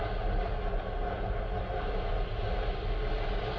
Šlavantai, Lithuania - Metal boat swaying
Dual contact microphone recording of a metal boat swaying in the wind and brushing against bulrush.